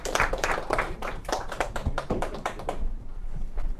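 Audience applauding, the clapping stopping abruptly about three seconds in.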